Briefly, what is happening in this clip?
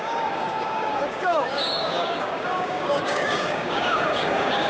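Busy arena crowd at a wrestling meet: many voices shouting and talking over one another.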